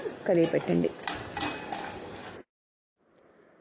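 A spoon clinks and scrapes against a stainless steel pot as fried peanuts, dal and curry leaves are stirred. The sound cuts off abruptly to silence a little past halfway.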